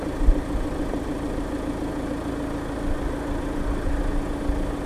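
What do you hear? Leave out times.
Citroën DS5 BlueHDi 180's 2.0-litre four-cylinder diesel idling with a steady hum, with uneven gusts of wind rumbling on the microphone.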